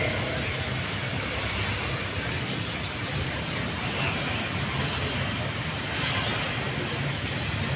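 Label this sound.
room noise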